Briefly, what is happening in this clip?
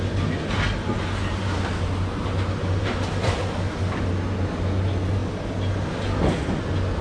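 Scrapyard machinery.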